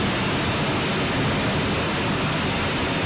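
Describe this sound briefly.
A-10 Thunderbolt II's twin TF34 turbofan engines running on the ground.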